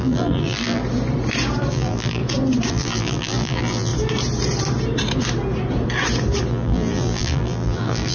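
Trading cards being handled: faint rustling and scattered light clicks as a card is slid into a soft plastic penny sleeve.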